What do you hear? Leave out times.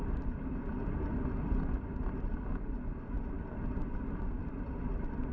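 Steady wind rush and road rumble picked up by a handlebar-mounted Cycliq Fly12 camera on a moving bicycle, with scattered clicks and knocks from bumps in the road.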